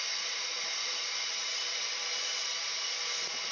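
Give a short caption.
Loaded freight wagons of a gypsum train rolling steadily past: a continuous hiss and rumble of wheels on rail.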